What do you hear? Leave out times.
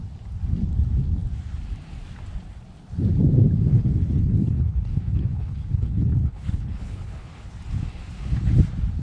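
Wind buffeting the microphone.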